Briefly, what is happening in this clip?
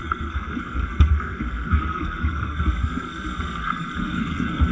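Scuba diver breathing underwater through a regulator.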